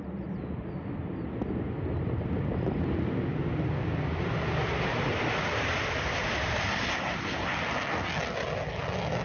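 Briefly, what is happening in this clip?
F-22 Raptor's twin Pratt & Whitney F119 turbofans at takeoff power during lift-off and climb-out: loud jet noise, a deep rumble with a high hiss.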